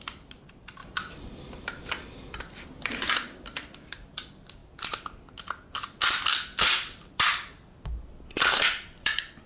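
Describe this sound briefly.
The slide of an airsoft gas blowback pistol being handled and fitted back onto the frame: a run of sharp clicks and clacks with short scrapes between them.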